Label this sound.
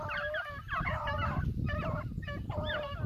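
beagles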